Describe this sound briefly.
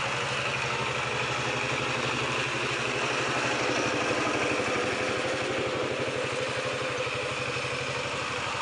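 KAMCO power tiller's single-cylinder diesel engine running steadily as the walking tractor is driven over spread straw. Its loudness swells and eases gently a few times.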